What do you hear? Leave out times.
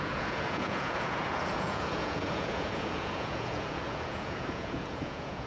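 Airbus A319 jet engines running as the airliner rolls along the runway after landing.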